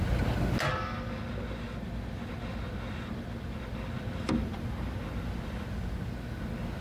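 Portable record player's changer and tone arm being handled as a 45 rpm single is set up: a sharp mechanical clack about half a second in with a brief metallic ring, then a lighter click past the middle, over a steady low hum.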